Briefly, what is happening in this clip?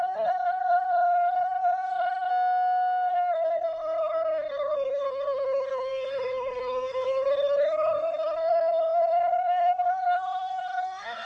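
Outdoor warning siren wailing.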